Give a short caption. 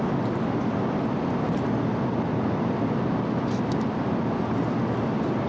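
Steady cabin noise of an airliner in flight, an even rushing drone of engines and airflow, with a few faint clicks.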